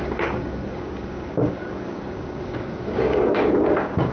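Hands handling cord while tucking strands through a footrope knot: a few soft clicks and knocks, with a brief rustle of cord being drawn through about three seconds in.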